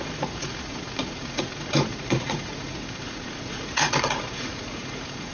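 Scattered light clicks and taps of small parts being handled and fitted against a bare brushed electric motor from a jig saw, with a quick cluster of sharper clicks about three and a half seconds in.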